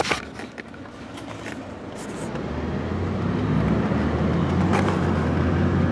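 Car engine and road noise heard from inside the cabin, a low steady hum that grows louder from about two and a half seconds in as the car picks up speed. Near the start there are a few sharp clicks and rustles from handling the camera and a plastic food tub.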